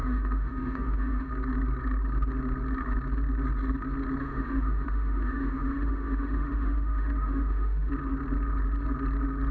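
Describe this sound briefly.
Wind rushing over the microphone of a handlebar-mounted camera on a moving bicycle.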